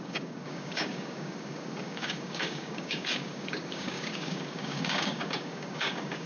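Irregular sharp metallic clicks and taps of a hex-key tool turning the chain-adjuster bolt at a BMW F850GS rear axle, tightening the drive chain.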